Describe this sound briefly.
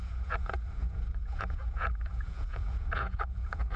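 Wind buffeting the microphone of a boom-mounted action camera on a windsurf board planing fast over choppy water. There is a steady low rumble, with many short slaps and splashes from the board hitting the chop and throwing spray.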